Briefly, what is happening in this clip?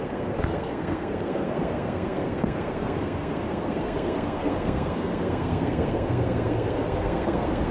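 Fast river current rushing over rocks in shallow rapids: a steady, even rush of water.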